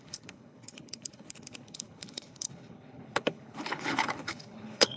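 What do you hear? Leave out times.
Small metal bicycle parts (shifters, a brake lever, a front derailleur and headset bearing cups) clinking and rattling in irregular knocks as they are lifted from a bucket of soapy wash water and set down on a bench and in a plastic dish, with now and then a slosh of water.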